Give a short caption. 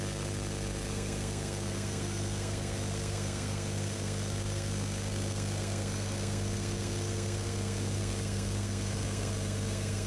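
Steady electrical mains hum with several even overtones over a constant hiss and a faint high whine: the noise floor of a silent film's transfer, with no other sound.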